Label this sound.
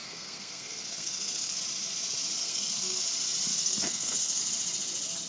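hiss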